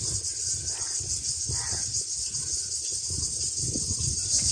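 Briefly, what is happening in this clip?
Scissors snipping a rubber repair patch, giving scattered short clicks and rustles under a steady high hiss.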